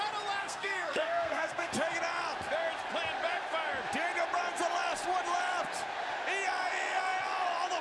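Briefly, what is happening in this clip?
A huge stadium crowd cheering and shouting without a break, with scattered sharp slams and knocks from wrestlers and steel ladders hitting the ring.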